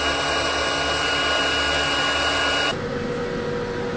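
TIG welding arc burning steadily with an even hiss and faint whining tones while joining a stainless handlebar to mild steel tube. It cuts off sharply about three seconds in, leaving a quieter low hum.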